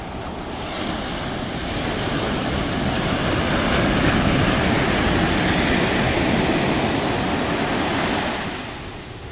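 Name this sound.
ocean waves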